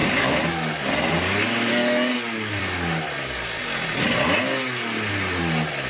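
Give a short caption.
Piaggio Zip scooter engine running and being revved up and down several times by hand on the throttle, with steadier running in between.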